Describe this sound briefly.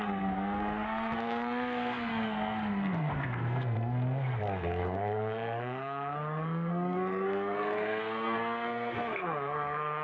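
Rally car engines revving hard. The pitch climbs, drops back at each gear change or lift, and climbs again, over and over.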